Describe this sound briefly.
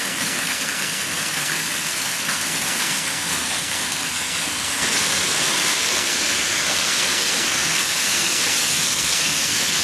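Model train running on the track.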